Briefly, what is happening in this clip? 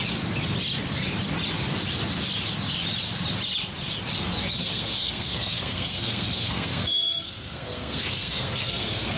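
A flock of common mynas chattering and calling.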